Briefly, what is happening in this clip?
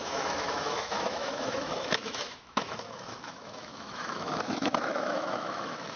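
Skateboard wheels rolling on rough asphalt, broken by sharp pops and slaps of the board as tricks are popped and landed. The rolling stops and starts abruptly several times, across a string of cut-together clips.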